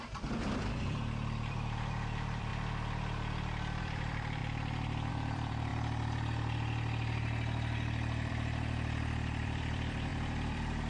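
Kubota compact tractor's diesel engine started cold after a glow-plug preheat: it cranks briefly, catches within about a second, and settles into a steady idle.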